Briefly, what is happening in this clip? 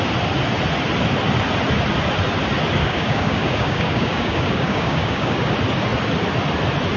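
Loud, steady rush of a swollen river in flood, muddy water churning past at full spate.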